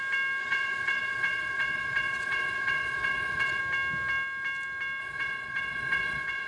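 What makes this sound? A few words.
locomotive horn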